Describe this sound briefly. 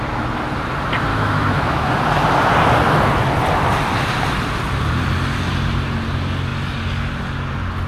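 Cars passing on a wet road, their tyre hiss building and fading several times over a steady low traffic rumble.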